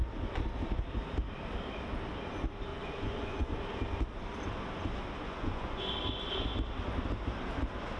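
E231-series electric train running slowly along the platform, with a steady rumble of wheels and running gear. Brief high-pitched tones come through twice, most plainly about two-thirds of the way in.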